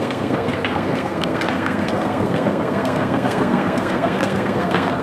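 Wheeled suitcases rolling across a tiled floor with many footsteps, a steady clatter of small clicks, under the murmur of people's voices.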